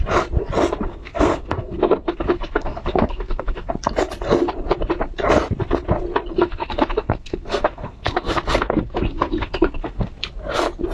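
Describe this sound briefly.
Close-miked eating: wet chewing, mouth smacks and slurping of strands of sauced food, mixed with a metal fork scraping and tapping on the serving tray.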